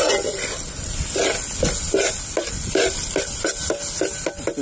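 Metal spatula scraping and clinking against an aluminium pot as eggs are broken up and mixed into an onion-tomato masala, over a steady frying sizzle. The strokes come about twice a second and quicken near the end.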